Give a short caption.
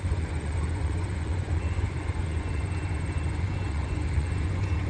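Steady low rumble of a VIA Rail passenger train's diesel locomotive running as the train stands at the platform.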